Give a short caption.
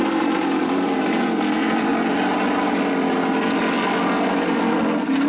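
Formula Offroad car engine running hard at high revs.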